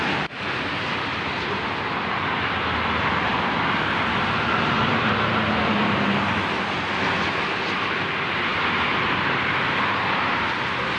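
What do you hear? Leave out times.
Highway traffic going past.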